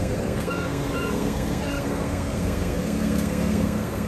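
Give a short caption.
A motor vehicle's engine running steadily, a low rumble with a faint hum.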